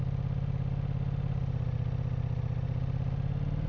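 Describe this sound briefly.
Ducati Diavel V4's V4 engine running at a steady pitch.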